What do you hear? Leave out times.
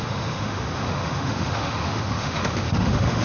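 Crawler crane's engine running steadily.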